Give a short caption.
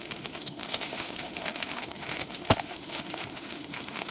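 Plastic courier mailer bag crinkling and rustling as it is handled and cut open with scissors, with scattered sharp clicks and snips.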